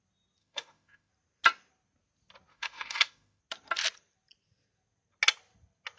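Steel gearbox gears of a Jawa/Yezdi motorcycle engine clinking against one another and the engine case as they are lifted out by hand after the lay shaft is pulled. The sound is scattered sharp metallic clinks, some in quick clusters of two or three.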